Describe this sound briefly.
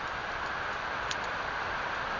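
Campfire crackling softly: a scatter of small sharp pops over a steady hiss.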